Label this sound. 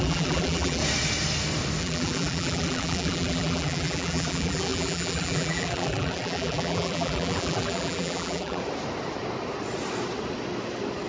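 freight train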